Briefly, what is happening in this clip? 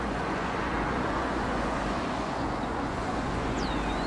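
Road traffic.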